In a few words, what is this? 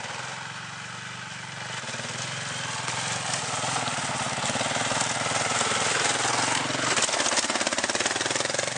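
dirt bike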